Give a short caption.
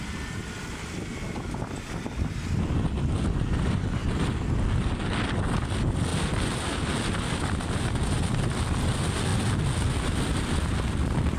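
Wind buffeting the microphone.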